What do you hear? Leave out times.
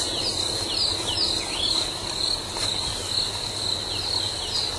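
A steady high insect trill, with birds giving short downward-sliding chirps in quick runs over it.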